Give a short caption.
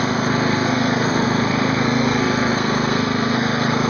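Craftsman riding lawn tractor's engine running steadily while the tractor is driven.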